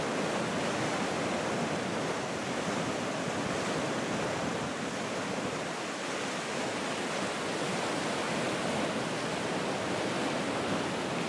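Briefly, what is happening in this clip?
A brook in flood, after a thaw and a downpour, rushing through rapids: a loud, steady rush of churning white water.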